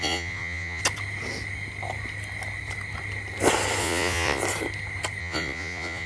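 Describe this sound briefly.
Spoons clinking against balut eggshells, china bowls and plates during a meal, in scattered sharp taps.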